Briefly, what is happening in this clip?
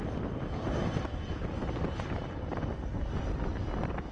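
Twin General Electric CF34 turbofans of a Bombardier Challenger 601 business jet at takeoff power as it accelerates past on its takeoff roll.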